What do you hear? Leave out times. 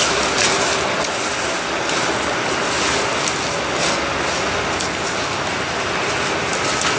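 Footsteps crunching through dry leaf litter and brush on a slope.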